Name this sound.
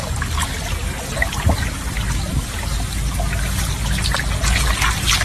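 water splashing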